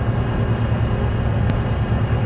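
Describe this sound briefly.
Steady deep rumble of a heavy vehicle's engine running, with a fast flutter in the low end and a faint steady high whine above it.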